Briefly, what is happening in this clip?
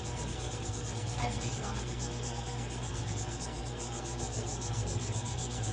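A brush scrubbing a rusty steel scissors blade with cleaning paste in rapid, even back-and-forth strokes.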